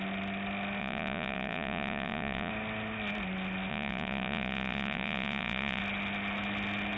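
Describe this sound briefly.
Open-wheel single-seater race car's engine at full throttle, heard on board.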